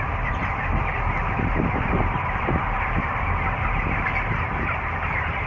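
A dense flock of three-week-old broiler chickens chirping and clucking all at once, over the steady low hum of the house's ventilation fans.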